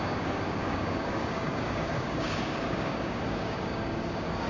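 Liebherr demolition excavator working at concrete, giving a loud steady din of engine, hydraulics and grinding concrete, with a brief sharp crack about halfway through.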